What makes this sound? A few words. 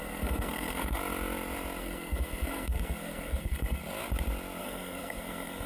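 vehicle engine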